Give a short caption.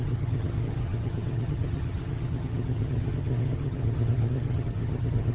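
Boat engine running steadily.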